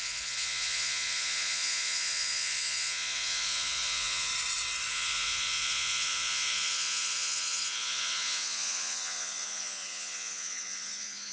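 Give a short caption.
Milwaukee cordless angle grinder spinning up at once and running steadily at full speed, a high whine, while grinding the cut end of an aluminium ski pole smooth.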